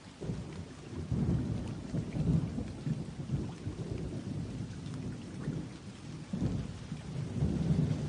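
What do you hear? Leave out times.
Rain hissing steadily.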